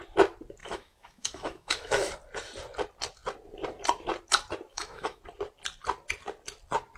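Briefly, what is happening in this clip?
Close-miked chewing of thick hand-cut noodles, with many quick wet mouth smacks.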